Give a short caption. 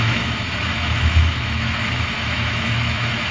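Steady wind buffeting and road rumble from a car driving at highway speed, heard through a camera mounted on its roof.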